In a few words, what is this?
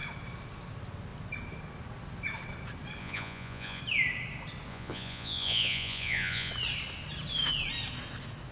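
animal calls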